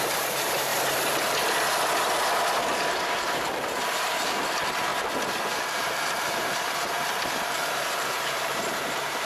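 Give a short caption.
Tractor engine running steadily while it pulls a ridge-forming, plastic-mulch-laying implement through tilled soil, with mechanical clatter from the implement.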